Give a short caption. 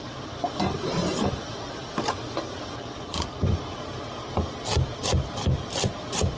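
Chef's knife chopping celery on a plastic cutting board: sharp knocks of the blade striking the board.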